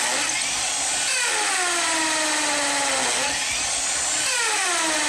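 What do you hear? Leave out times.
Corded electric drill boring down through a wooden stud-wall bottom plate into the concrete slab beneath, to take an anchor.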